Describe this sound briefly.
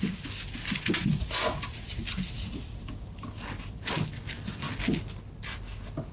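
Sparse light knocks and scuffs from a rabbit's paws on a hard floor and a wooden crate being lifted and tipped over.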